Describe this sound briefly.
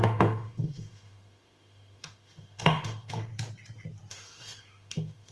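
Wire whisk beating cake batter in a glass bowl: its wires click and scrape against the glass in quick, uneven strokes.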